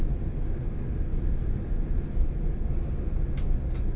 Ismaning, Germany - S Bahn
S Bahn, Line 8
6 May 2014